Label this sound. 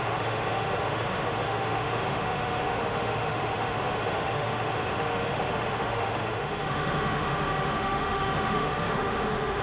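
slick, tractor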